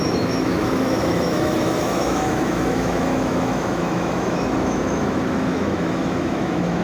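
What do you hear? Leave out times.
Caracas Metro Alstom GEC Siemens Serie 3 train rolling slowly into an underground station, a steady rumble of wheels on rail.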